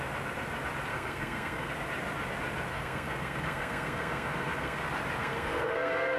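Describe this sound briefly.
Chime steam whistle of OP&E No. 19, a Baldwin 2-8-2 steam locomotive, blown for a road crossing.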